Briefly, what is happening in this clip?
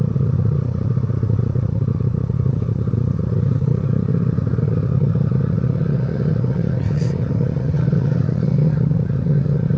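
Motorcycle engine running steadily.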